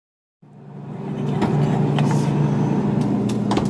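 A steady low mechanical hum fades in after about half a second, with a few light clicks and knocks through it.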